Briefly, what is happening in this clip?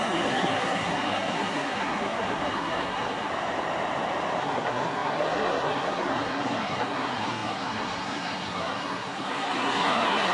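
Siemens Desiro Class 350 electric multiple units on the move.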